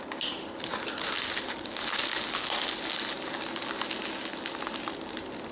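A metal spoon clinks once against a glass bowl with a short ring, then the crisp crust of a Vietnamese baguette crackles and crunches as it is squeezed and torn apart by hand.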